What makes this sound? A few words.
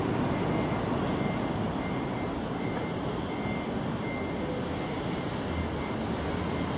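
traffic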